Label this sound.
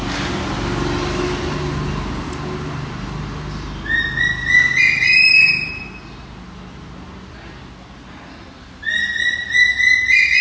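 monkey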